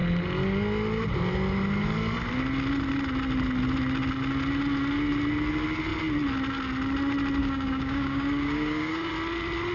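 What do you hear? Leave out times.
Honda CBR1000RR superbike's inline-four engine, heard from an onboard camera at racing speed. The revs climb and fall repeatedly through acceleration, braking and gear changes.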